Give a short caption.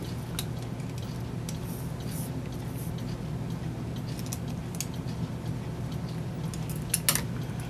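Small metallic clicks and clinks of hand tools and clock parts being handled while a cuckoo clock movement is taken apart.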